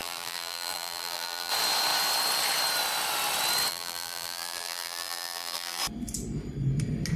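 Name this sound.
electric drill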